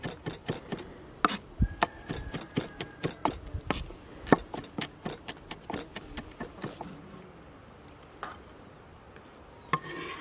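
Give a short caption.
Kitchen knife chopping garlic cloves on a wooden cutting board.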